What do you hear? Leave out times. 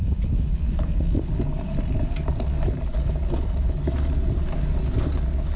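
Wind rushing over the microphone of a bike-mounted action camera as a mountain bike rolls along a dirt trail, steady and loud, with tyre rumble and scattered knocks and rattles from the bike over rough ground.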